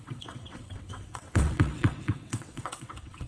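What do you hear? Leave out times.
Table tennis rally: the ball clicking off bats and table in quick, uneven succession.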